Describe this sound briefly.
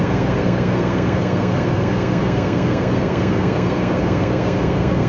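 Flour mill and bag-packing machinery running steadily: a loud, unchanging low drone with a faint high whine over a mechanical din.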